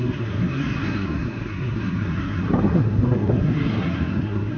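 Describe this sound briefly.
Double-stack intermodal container train rolling past: a steady rumble of steel wheels on rail.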